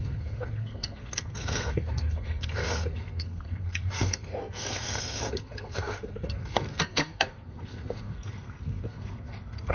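Close-miked eating sounds: a person slurping and chewing noodles, with many short clicks and smacks and two longer hissing slurps about three and five seconds in.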